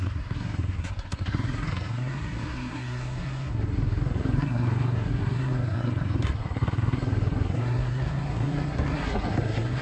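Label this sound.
ATV engine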